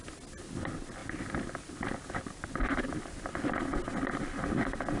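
Irregular light clicks and knocks from a boat rod and reel being worked while line is wound in, over low, uneven noise.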